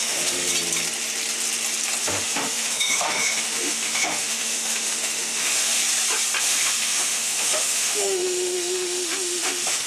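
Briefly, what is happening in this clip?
Rice sizzling as it stir-fries in a frying pan, stirred with frequent scrapes and clicks of a utensil against the pan over a steady frying hiss.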